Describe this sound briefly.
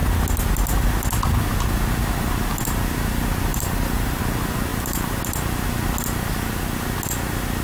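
Computer keyboard and mouse being worked in scattered, irregular sharp clicks, about a dozen in all, over a low steady hum.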